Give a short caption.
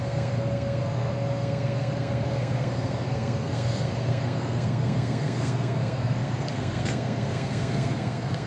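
Steady low mechanical hum with a faint steady whine above it, from the commercial refrigerated display cases and room ventilation running.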